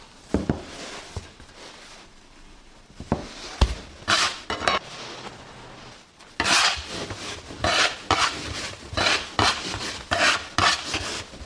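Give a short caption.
Kitchen utensils and dishes clattering and scraping in quick, irregular strokes.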